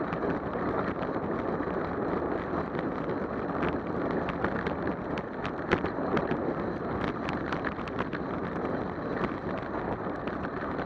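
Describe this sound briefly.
Bicycle rolling steadily on wet pavement: a continuous rushing road and tyre noise, with scattered sharp clicks and knocks throughout.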